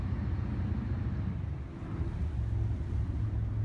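Small pilot boat's engines running steadily under way, a low drone, mixed with rushing wind and waves breaking around the hull.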